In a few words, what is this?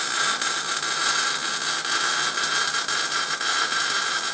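welder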